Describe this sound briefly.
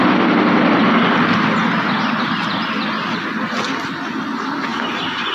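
Outdoor background noise.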